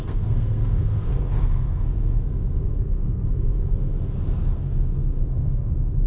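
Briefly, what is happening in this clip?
Steady low road and tyre rumble of a 2021 Toyota RAV4 Hybrid driving on a snowy, slushy road, heard inside the cabin. Brief hissing swells come and go a few times.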